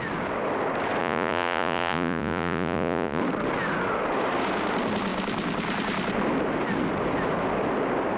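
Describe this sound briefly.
Battle sound track.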